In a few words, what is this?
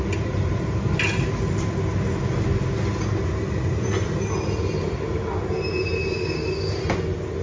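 rumble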